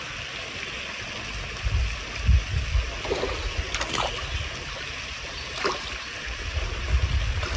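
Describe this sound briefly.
Water sloshing and small splashes at the edge of a pond as a landing net is worked in the shallows, with a few sharper splashes.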